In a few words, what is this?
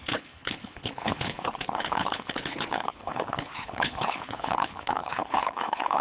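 paintball marker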